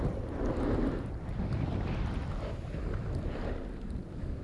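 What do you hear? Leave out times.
Heavy wind buffeting a body-worn camera's microphone as it rides downhill on a snowboard. The rushing rumble swells a few times, mixed with the hiss of the board sliding over snow.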